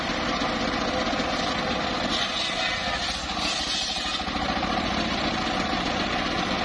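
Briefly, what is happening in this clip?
Engine-driven homemade circular saw bench running steadily while its large blade rips teak logs lengthwise. A harsher, hissing cutting noise comes and goes several times as the wood is fed through the blade.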